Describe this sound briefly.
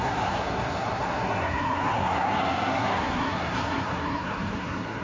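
Steady road and engine noise of a car driving.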